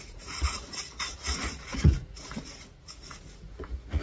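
Hands rubbing and rustling a wired fabric ribbon bow and pipe cleaner as the end is tucked in, in a string of short scuffs, with one light knock about two seconds in.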